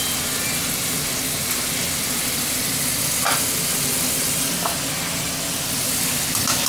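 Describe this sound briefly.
Sweet potato fries sizzling steadily in hot oil in a stainless steel pot, with a steady low hum underneath. A handful of sharp clicks of a metal utensil against the pot are scattered through.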